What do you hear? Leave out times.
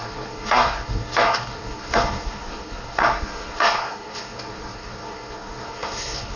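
Kitchen knife slicing tomatoes on a wooden chopping board.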